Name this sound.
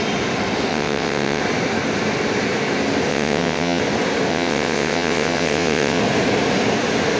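train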